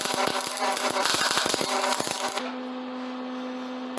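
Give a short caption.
Wire-feed welder arc crackling as a bead is run on a steel tank.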